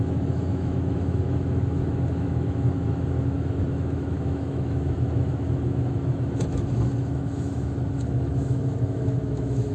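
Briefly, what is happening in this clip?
Car engine and tyre noise heard from inside the cabin while driving: a steady low rumble with a constant hum. The engine note falls as the car slows.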